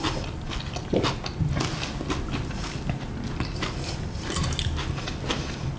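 People chewing mouthfuls of salad: faint crunching and wet mouth sounds with scattered small clicks.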